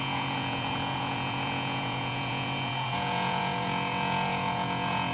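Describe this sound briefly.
Milling machine switched on and running steadily, spindle motor turning for a cut on a workpiece held in a rotary table.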